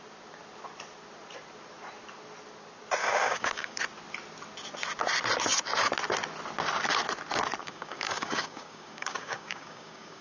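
Close handling noise of charred barbecued iguana being pulled apart by hand. A short rustle about three seconds in is followed by a run of sharp crackles and clicks lasting about five seconds.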